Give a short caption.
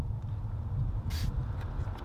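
Trigger spray bottle squirting tyre cleaner onto a tyre sidewall in about six short hissing bursts.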